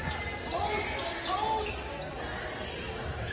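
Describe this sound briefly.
Basketball being dribbled on a hardwood gym floor, each bounce echoing in the large hall.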